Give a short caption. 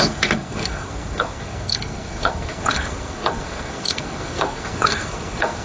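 Hydraulic bottle jack being pumped under a four-wheel-drive.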